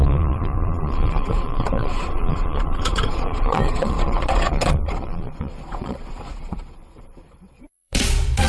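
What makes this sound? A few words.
car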